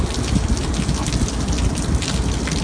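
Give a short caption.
Heavy rain pouring onto pavement and puddles, with many drops splashing and water streaming off a roof edge.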